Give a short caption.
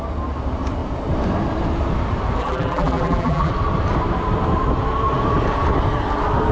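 Electric bike riding along a paved street: steady wind rumble on the handlebar microphone.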